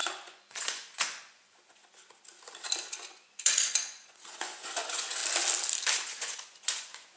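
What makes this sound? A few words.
plastic bag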